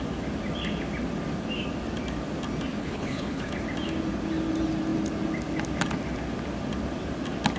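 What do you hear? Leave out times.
Outdoor ambience.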